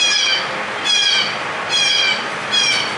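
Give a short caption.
A songbird calling.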